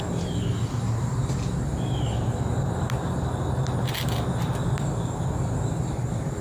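Outdoor ambience: a faint steady insect buzz over a low steady rumble, with a few sharp clicks around the middle.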